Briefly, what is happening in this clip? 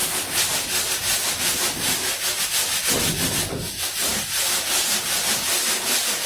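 Sand being sifted through a hanging wire-mesh sieve shaken back and forth: a steady rasping hiss of grains over the mesh.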